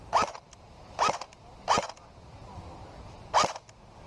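JG AK-47 airsoft electric gun (AEG) firing five single shots at an irregular pace, each a sharp snap followed by a short falling whir.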